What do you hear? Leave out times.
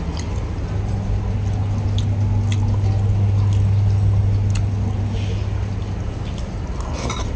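A person eating chicken noodles: slurping, chewing and mouth sounds, with a fork and spoon clicking against the bowl now and then, over a steady low hum.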